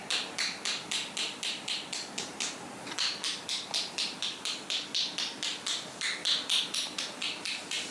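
Massage therapist's hands tapping rhythmically on a person's head: a run of sharp, crisp pats, about four a second, with no break.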